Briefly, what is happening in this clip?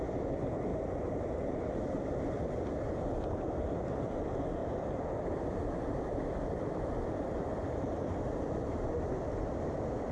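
Steady low rushing noise with no separate events and an even loudness throughout.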